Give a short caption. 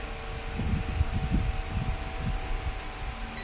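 Multimeter continuity beep.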